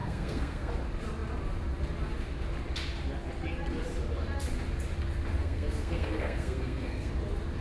Museum of Contemporary Art, Taipei - Museum lobby
in the Museum lobby, Wood flooring, Sony PCM D50 + Soundman OKM II
Taipei City, Taiwan, 9 October, 11:53